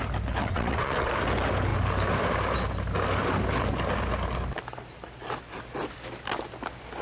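Rustling and crunching handling noise over a low rumble, cutting off abruptly about five seconds in; a few light footsteps or clicks follow.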